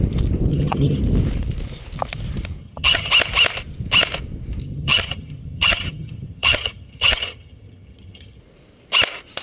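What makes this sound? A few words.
airsoft gun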